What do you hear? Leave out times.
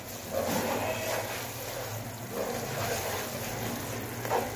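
Sugar syrup with liquid glucose bubbling at the boil in a non-stick pan, stirred steadily with a wooden spoon that scrapes around the pan. The sound swells and eases unevenly with the stirring.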